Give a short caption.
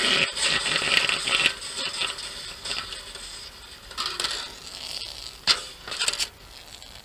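Hot lump of thermite-made metal sizzling in a metal pan of water.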